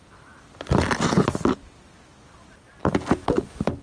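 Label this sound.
knocking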